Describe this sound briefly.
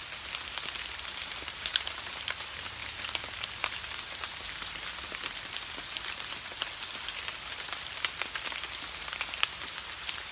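Steady light rain falling, with individual drops ticking close by.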